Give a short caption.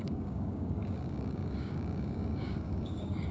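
Steady low outdoor rumble.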